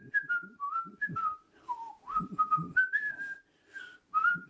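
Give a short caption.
A person whistling a tune in short notes that step and slide up and down, pausing briefly a few times.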